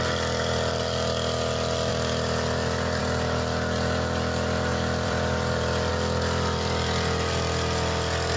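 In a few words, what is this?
sprayer engine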